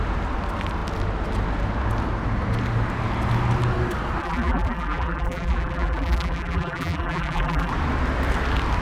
Stralauer Strasse, Berlin - walking
Sonopoetic paths Berlin